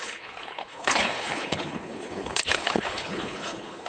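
Hockey skate blades scraping and carving on rink ice, starting about a second in, with a few sharp clacks near the end.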